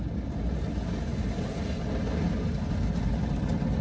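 Automatic car wash machinery working over the car, a loud, steady noise heard from inside the cabin.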